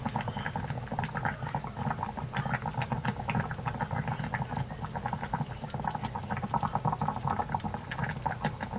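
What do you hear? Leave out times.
Soy milk with oats and sweet potato slices simmering in a stainless steel saucepan: a steady patter of small bubbling pops, with wooden chopsticks now and then scraping and tapping in the pot.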